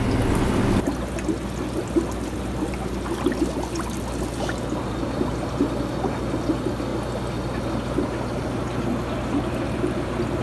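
Water trickling and bubbling in an aquarium run on air-driven sponge filters, over a steady low hum.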